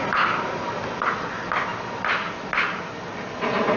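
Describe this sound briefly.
Footsteps.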